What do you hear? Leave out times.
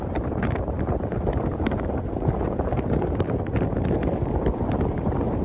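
Steady wind buffeting the microphone from a moving car, over the low rumble of the car on the road.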